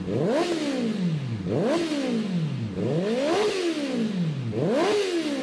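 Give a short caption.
Honda CB650R/CBR650R inline-four motorcycle engine revved over and over in quick throttle blips through its exhaust.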